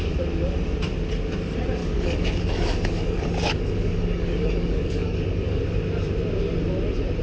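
Boat engine running steadily under way, a low drone mixed with the rush of water and wind past the open side of the boat, with a few sharp knocks around the middle.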